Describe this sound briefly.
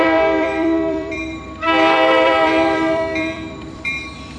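CapeFlyer passenger train approaching: a rumble grows steadily louder as the train draws near.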